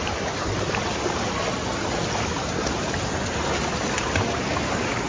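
Steady rush of flowing water in a shallow waterpark pool, with light splashing from small feet wading through it.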